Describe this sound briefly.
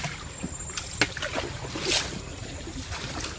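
Wooden oars rowing a small wooden boat: water splashing and lapping, with a few sharp knocks.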